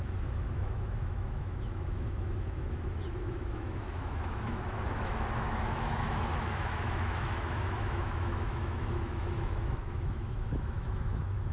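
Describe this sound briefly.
Steady low rumble of a bicycle ride recorded on the bike, from wind and rolling tyres. Rushing noise swells and fades several times.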